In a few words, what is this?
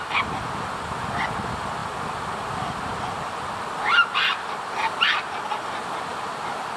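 monkey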